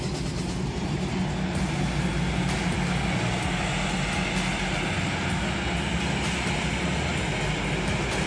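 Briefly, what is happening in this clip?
A large farm machine's engine running steadily: a constant low hum over broad mechanical noise.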